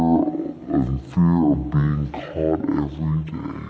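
A man's voice speaking in short phrases with brief pauses, fading out near the end.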